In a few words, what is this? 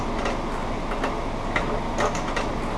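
sewing machine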